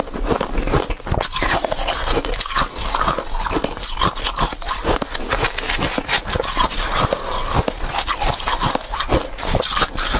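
Close, dense crunching and crackling of freezer frost being chewed, along with a spoon scraping and scooping the powdery ice in a metal bowl.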